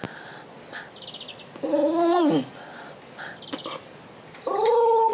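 Bulldog giving two drawn-out, pitched yowls about three seconds apart, each rising and falling in pitch: its trained attempt to "say Mama".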